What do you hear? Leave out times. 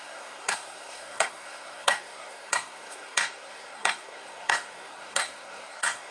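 Hammer blows on red-hot rebar over a steel anvil, each a sharp strike with a short metallic ring.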